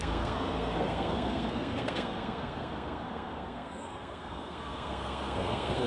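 Road traffic at a street crossing: vehicles running and passing by, easing off around the middle and building again near the end.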